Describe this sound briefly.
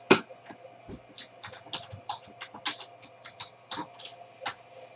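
Thick trading cards clicking and tapping as they are handled and set down into a box.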